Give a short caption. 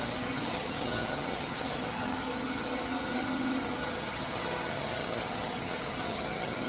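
A steady motor drone with a low hum.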